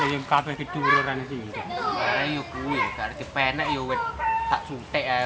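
People talking, in short, lively back-and-forth speech.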